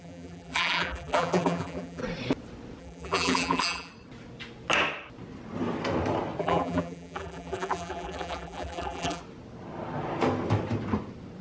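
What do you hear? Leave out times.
Kitchen handling sounds.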